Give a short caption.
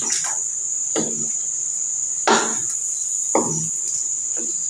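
Wooden spatula stirring curry in a metal wok, knocking and scraping against the pan at irregular intervals.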